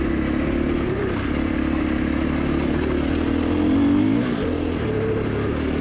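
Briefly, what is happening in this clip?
Dirt bike engine running as it is ridden along a dirt track, its note rising and falling as the throttle is opened and eased off, with a few brief revs.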